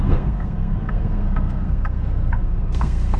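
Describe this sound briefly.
Kenworth T680 semi truck's diesel engine running steadily, heard from inside the cab.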